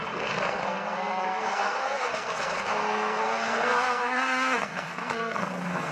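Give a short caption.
Ford Fiesta WRC rally car's turbocharged four-cylinder engine at high revs, its pitch climbing and dropping through gearchanges and lifts.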